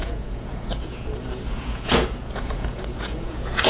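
A deck of tarot cards shuffled by hand: short card snaps at the start, about two seconds in and near the end, with little sound between.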